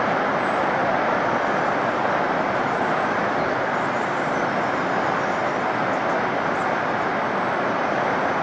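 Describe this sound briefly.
Tall waterfall: a steady, unbroken rush of water plunging down a rock face.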